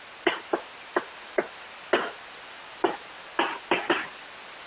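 Chalk tapping against a chalkboard as a sentence is written by hand: about nine faint, short, sharp taps at an uneven pace.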